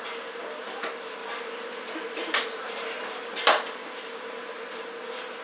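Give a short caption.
Indoor room tone with a steady hum and a handful of sharp household clicks and knocks.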